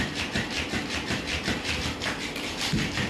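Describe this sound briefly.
Battery-powered flopping fish cat toy wagging its tail against a tile floor.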